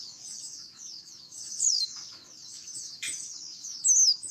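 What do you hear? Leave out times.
White-eyes (pleci) calling: a female's calls mixed with a recording of a flock chattering.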